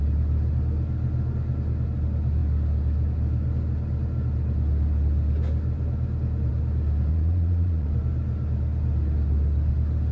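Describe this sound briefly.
The 1987 Jeep Comanche's AMC 4.0 L straight-six idling steadily, with two faint clicks along the way.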